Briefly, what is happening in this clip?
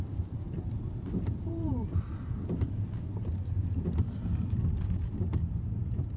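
Steady low rumble of a moving car heard from inside the cabin.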